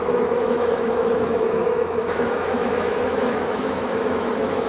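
Honeybees on an opened hive humming steadily, the buzz of many wings from the frames.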